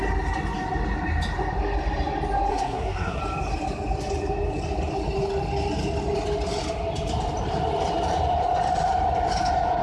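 Electric Dubai Metro train running between stations, heard from inside the carriage: a steady rumble with a steady whine that grows louder in the last few seconds.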